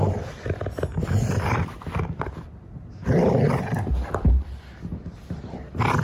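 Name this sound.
dog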